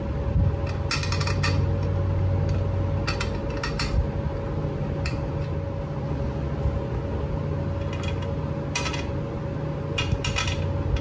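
Light metallic clinks and taps, in about six short clusters, as a Harley-Davidson Shovelhead's metal primary cover is handled while a gasket is pressed onto its rim. A steady hum runs underneath.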